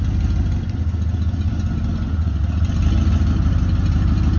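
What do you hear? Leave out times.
Engine of an OBS-body Ford F-series pickup running as the truck drives up. Its low rumble grows steadily louder as it nears.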